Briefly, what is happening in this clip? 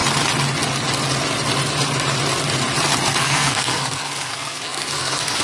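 Pork chops in butter garlic sauce bubbling and sizzling in a frying pan: a steady hiss over a steady low hum.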